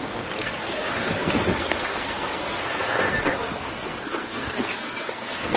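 Surf washing against sandstone rocks, a steady rushing noise with wind buffeting the microphone, and a sharp knock about five and a half seconds in.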